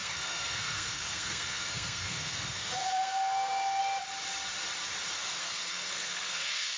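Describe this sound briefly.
GWR Manor class 4-6-0 steam locomotive No. 7820 Dinmore Manor hissing loudly.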